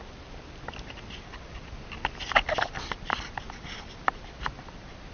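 Scattered light clicks and knocks of handling close to the microphone, thickest about halfway through, with a brief squeaky sound among them.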